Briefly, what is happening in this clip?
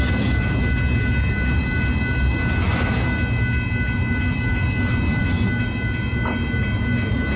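Union Pacific double-stack intermodal freight train rolling steadily past: a continuous low rumble of wheels on rail with occasional clanks. Steady high-pitched tones sound over it throughout.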